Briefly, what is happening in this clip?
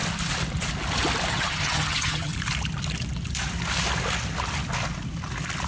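Shallow muddy water splashing and sloshing as a woven bamboo fishing basket (chhneang) is scooped through it and lifted, water pouring back out through the weave, with wind rumbling on the microphone.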